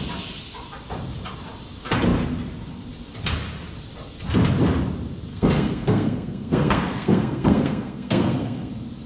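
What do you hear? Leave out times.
Irregular thumps and metallic bangs of a steel rear quarter panel being pried and pulled loose from a car body by hand.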